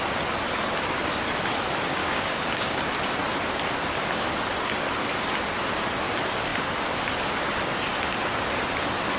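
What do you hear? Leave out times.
Steady sound of rain: an even hiss with faint scattered ticks, unchanging throughout.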